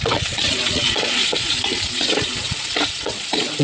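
Garlic and ginger frying in a hot wok: a steady sizzle, with a metal spoon clinking and scraping against the wok about three times a second as the ginger is scraped in and stirred.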